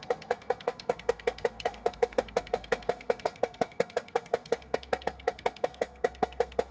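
A run of sharp, evenly spaced percussion clicks, about seven a second, each with a short hollow ring, some strokes accented louder than others.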